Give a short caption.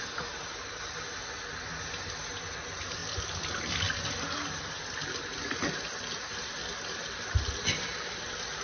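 Bathroom sink tap running in a steady stream, with a few louder splashes as a face is washed in it.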